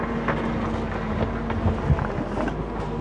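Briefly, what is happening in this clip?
Hydraulic excavator's diesel engine running steadily under load while its bucket digs into a rubble-filled trench.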